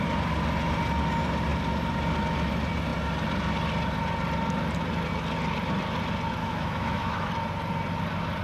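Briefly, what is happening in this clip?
A BNSF diesel freight train with covered hopper cars rolling past, its locomotive engine and wheels on the rails making a steady heavy rumble.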